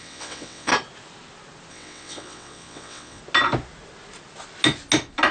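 Hammer blows on a chisel, metal on metal, knocking at the remains of a Holden Commodore tailshaft centre bearing on a shaft held in a bench vise: a light knock about half a second in, a heavier strike a little past halfway, then three quick sharp blows near the end.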